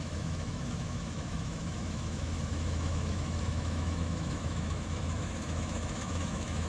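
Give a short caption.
Yanmar AW70GV combine harvester's diesel engine running with a steady low throb.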